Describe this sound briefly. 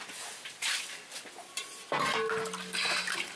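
Hands sloshing and splashing in a basin of water as raw liver pieces are washed, with dripping and many small wet knocks as the washed pieces go into a metal saucepan.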